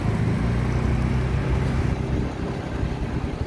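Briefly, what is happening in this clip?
Motor scooter engine running while riding along a street, with wind and road noise.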